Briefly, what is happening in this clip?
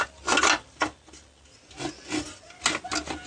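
Irregular clicks, knocks and clatter of a plastic cordless-drill battery housing and a pack of Li-ion cells with their wires being handled and set down on a wooden workbench.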